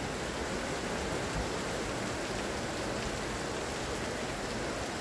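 Heavy rain pouring down steadily, a dense, even hiss without a break.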